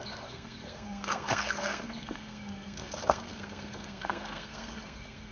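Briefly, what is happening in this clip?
Humboldt penguins diving into a pool.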